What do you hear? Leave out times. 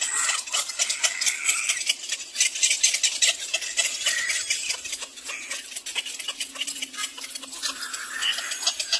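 Cormorant chick begging at the nest: long trains of rapid dry clicking, with short calls mixed in between them.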